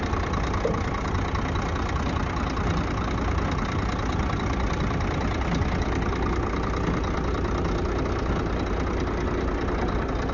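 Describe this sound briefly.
Scania P114 380's 11-litre straight-six diesel idling steadily, heard up close at the open engine bay.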